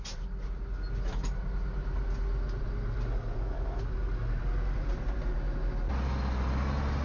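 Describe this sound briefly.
Tractor diesel engine running, heard from inside the cab.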